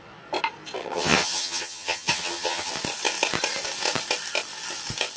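Diced onion hits hot oil in a metal wok about half a second in and sizzles steadily, while a metal ladle stirs it, clicking and scraping against the pan.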